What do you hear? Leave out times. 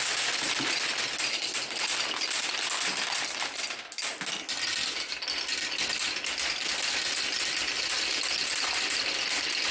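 Many small marbles clattering down a wooden marble-run track and dropping into plastic toy dump-truck beds: a dense, continuous rattle of clicks.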